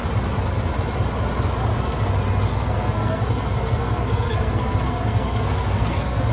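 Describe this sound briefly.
Diesel engine of a semi truck idling with a steady low running sound.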